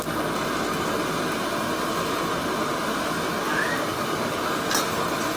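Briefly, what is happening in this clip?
Sliced onions and green chillies sizzling in hot oil in a pan, stirred with a steel ladle that clicks and scrapes against the pan now and then.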